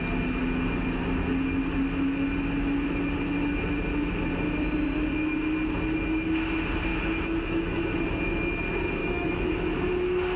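WAP-7 electric locomotive running light, heard from inside the cab as it gathers speed: a steady rumble of wheels on rail under a traction motor whine that rises slowly in pitch throughout.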